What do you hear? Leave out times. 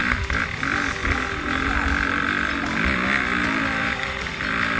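KTM dirt bike engine running hard, its pitch rising and falling again and again as the throttle is worked along a rough trail.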